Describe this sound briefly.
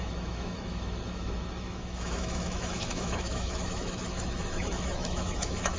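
Steady low hum and hiss with a few faint clicks and taps: small handling sounds as peach slices are laid onto set gelatin in a cake mould.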